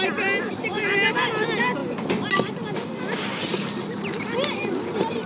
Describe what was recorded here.
Little boys are doing batting practice. We can hear the pig of a metallic bat striking balls that the coach pitches gently. Trains and car traffic can be heard in the background.